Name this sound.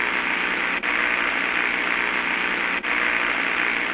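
static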